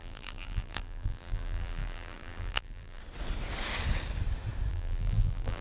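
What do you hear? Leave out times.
Wind buffeting the microphone in a steady low rumble.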